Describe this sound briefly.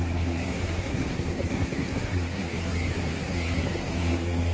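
Motorboat engine running steadily.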